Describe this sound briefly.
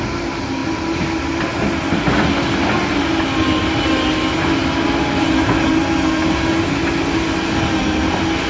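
Doosan DX225LCA crawler excavator working loose soil, its diesel engine and hydraulics running as a steady drone.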